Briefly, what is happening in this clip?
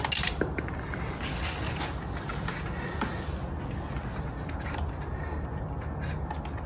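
Light clicks and small handling knocks of a hand pump's hose and threaded head being worked onto the electric unicycle's air-suspension valve.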